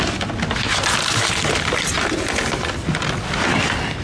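A sheet of paper rustling, with scattered soft clicks and taps, as a letter is handled and unfolded.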